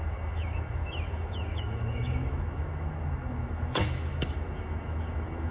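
A 35-pound Bodnik Mingo bow shot once, with a sharp crack of the string on release. A fainter knock follows about half a second later as the arrow strikes the target. Small birds chirp faintly before the shot.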